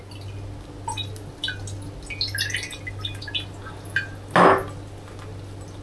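Small drips and light clinks of liquid and glass while kombucha is being made, with one sharp knock a little after four seconds in.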